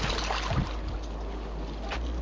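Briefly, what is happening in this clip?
Ocean surf washing through the shallows, with wind rumbling on the microphone. Several short splashes break through it as a hooked striped bass is brought to hand in the wash.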